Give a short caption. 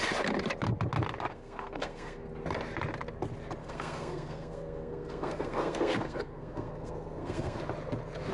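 Hands working in a hatchback's cargo area.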